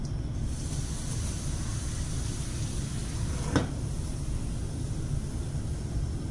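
Gas burner running under a non-stick appam pan, with drops of water sprinkled on the pan sizzling steadily as a test that the pan is hot. One short tap about three and a half seconds in.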